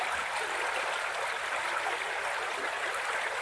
Weir and running water, Lübbenau, Germany - Weir and running water, cyclists over metal bridge
Running water bubbling over the small weir. 3 cyclists cross the metal bridge.